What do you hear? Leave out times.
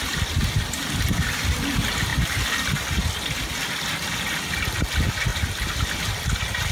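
Thin stream of water falling from an artificial rock waterfall into a swimming pool, splashing and trickling steadily.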